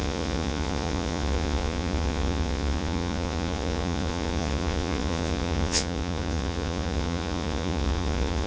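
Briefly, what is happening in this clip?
Steady cockpit noise of a Boeing 737-800 in flight on approach, a constant rush and drone.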